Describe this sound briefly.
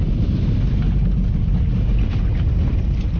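Wind buffeting the microphone at sea, a steady low rumble, with a few faint knocks.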